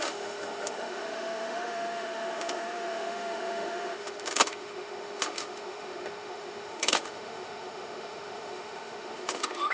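Hair flat iron clicking shut and open a few times as it clamps and slides down sections of hair, over a faint steady hum; short squeaky chirps begin near the end.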